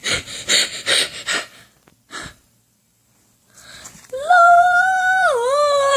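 A child's voice: breathy gasping bursts, about three a second, for the first two seconds, then after a pause one long high-pitched squeal that dips in pitch near its end, cut off by a short noisy burst.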